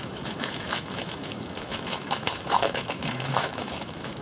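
Packaging crinkling and rustling as it is handled, a dense run of irregular crackles that stops shortly before the end.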